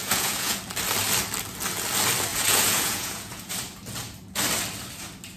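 Clear plastic wrapping crinkling and rustling as a soft toy is handled and pulled out of it, in uneven surges with a short lull about four and a half seconds in.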